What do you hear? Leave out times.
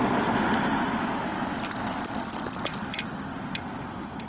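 A vehicle passing by.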